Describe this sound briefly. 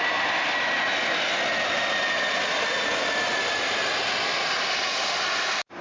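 Airbus A330's jet engines at takeoff power.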